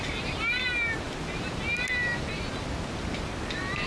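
Distant high-pitched calls from voices across a softball field: one rising-and-falling call about half a second in, then a sharp crack at about two seconds followed by a short call.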